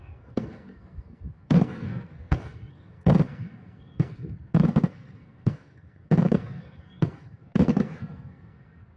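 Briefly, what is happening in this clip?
Daytime fireworks.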